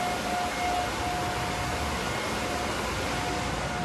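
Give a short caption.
Engine-room machinery of a chemical tanker running: a loud, steady din with a steady high whine over it that breaks off and returns now and then.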